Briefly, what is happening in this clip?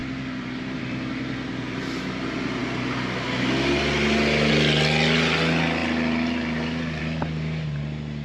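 Jeep engine heard from inside the cab while driving along a dirt trail.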